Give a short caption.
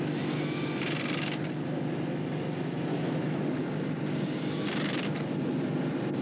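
A steady engine drone.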